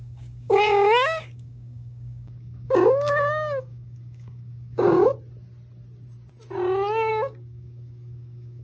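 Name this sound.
cat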